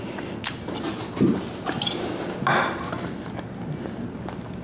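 Light clinks and knocks of cutlery against dishes, a handful of separate short strikes with the loudest a little under three seconds in.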